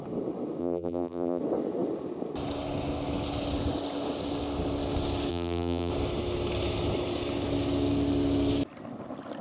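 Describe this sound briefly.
Wind on the microphone and small choppy waves slapping and lapping against a kayak hull, with scattered small splashes.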